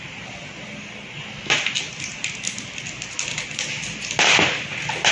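Small plastic candy wrappers crinkling as they are handled, in irregular crackles that start about a second in, with the loudest crackle about four seconds in.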